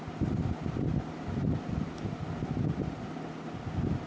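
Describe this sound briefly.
A steady low hum of room noise, with irregular soft low bumps and rubbing as a colour pencil is worked over a drawing book held by hand.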